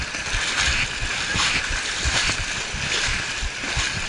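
People wading through knee-deep muddy water, with a splashing slosh about every two-thirds of a second as legs push through it, over a low rumble of wind on the microphone.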